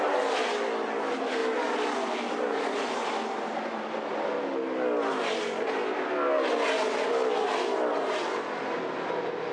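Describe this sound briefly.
NASCAR Cup stock cars' V8 engines racing by in a pack, a loud continuous din of several engines at once whose notes keep sliding down in pitch.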